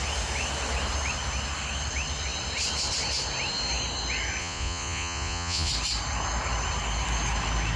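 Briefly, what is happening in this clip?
Chorus of insects and frogs: a fast, steady pulsing trill with high, even buzzing over it, and a few short sharp calls standing out.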